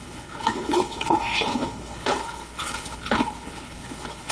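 Clear measuring cup scraping and knocking against the Ninja Foodi's inner pot while popped popcorn is scooped out, about five light knocks, some with a short ring.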